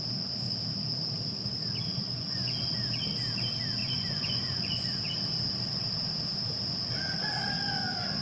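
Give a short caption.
A steady, high-pitched trill of insects runs throughout.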